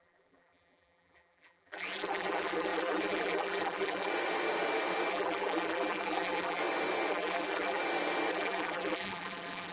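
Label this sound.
vacuum cleaner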